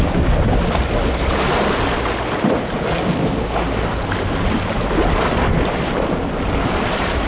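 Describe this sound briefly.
Small waves washing onto a rocky shore.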